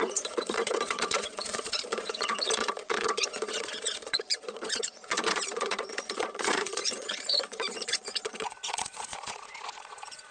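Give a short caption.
Construction work on an open floor frame: a quick, irregular run of small knocks, taps and rustles from handling lumber, insulation and plywood.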